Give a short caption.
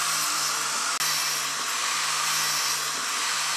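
Electric sliding compound miter saw running and crosscutting a pine board.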